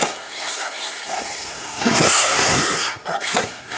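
Electric RC truggy (Arrma Typhon 6S geared on a 12-tooth pinion) driving on grass: the brushless motor and drivetrain whine, surging and then falling in pitch as it slows, loudest about two seconds in. A couple of sharp knocks come from the chassis hitting bumps.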